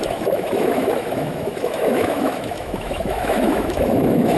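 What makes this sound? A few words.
water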